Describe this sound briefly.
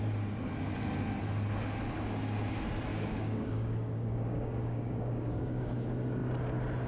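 Snowmobile engine running steadily at travelling speed.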